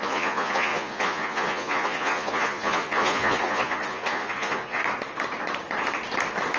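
A small audience applauding, many hands clapping.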